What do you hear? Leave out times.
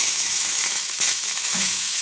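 Marinated chicken drumsticks sizzling on a ridged grill pan: a steady frying hiss with scattered crackles and pops.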